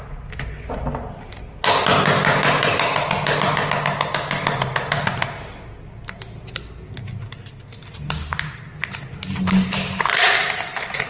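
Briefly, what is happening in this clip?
Kinder Joy plastic egg being handled and its peel-off film lid torn back, crackling and crinkling in about five bursts of rapid clicks with quiet gaps between.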